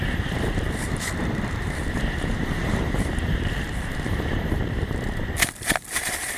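Onboard audio of a small FPV model aircraft: the electric motor's steady whine and wind rushing over the microphone as it flies fast and low over grass. About five and a half seconds in come several knocks as it touches down, and the motor noise cuts off about a second later.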